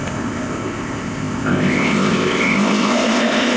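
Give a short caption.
Stand mixer whipping eggs with its wire whisk.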